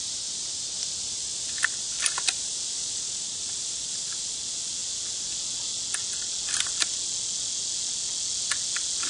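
Cartridges being pushed one at a time through the loading gate into the tube magazine of a Marlin 336Y .30-30 lever-action rifle, giving short metallic clicks in a few small clusters. Under them runs a steady high drone of insects.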